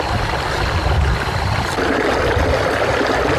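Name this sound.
stream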